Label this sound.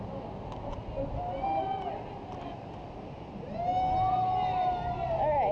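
voices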